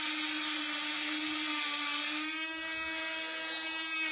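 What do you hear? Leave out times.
Mini DIY GRBL CNC engraver running: the spindle motor's steady high whine, with the stepper motors' higher tones shifting in pitch as the axes move and dropping out briefly several times.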